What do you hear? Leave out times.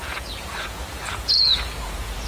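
Birds chirping outdoors in a handful of short, falling calls.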